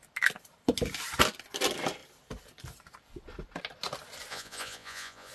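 Handling of a ring binder's clear plastic pockets and paper cards: a cluster of sharp clicks and crinkles about half a second in, then softer rustling.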